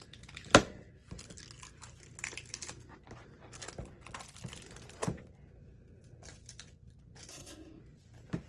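Plastic wrapping on a paper pad being cut with scissors and pulled off, crinkling and tearing, with sharp clicks about half a second in and again past the middle.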